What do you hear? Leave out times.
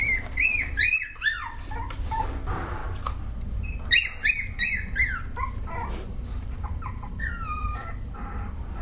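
Six-week-old Cavalier King Charles Spaniel puppies whining and yipping, in clusters of short, high-pitched squeaky calls.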